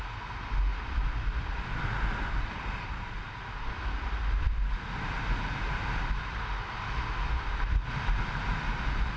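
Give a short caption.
Wind buffeting the microphone of a camera carried at speed down a ski slope, a low rumble that surges and eases, over the steady hiss of skis running on packed snow.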